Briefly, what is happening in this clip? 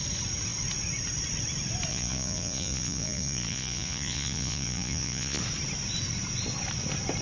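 Riverside ambience: a steady high-pitched insect drone with a few short bird calls over a low background rumble.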